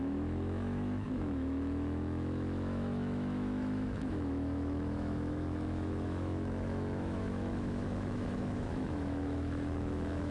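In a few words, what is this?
motorcycle engine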